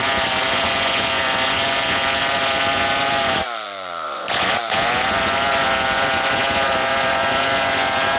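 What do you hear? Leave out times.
Stihl 070 chainsaw ripping a log lengthwise, its two-stroke engine held at high revs under load.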